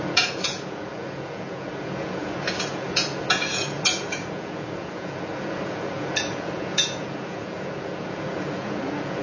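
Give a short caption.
Metal spatula clanking and scraping against a steel wok as stir-fried beef and onion are tossed and scooped out, sharp irregular strikes a dozen or so times over a steady background noise.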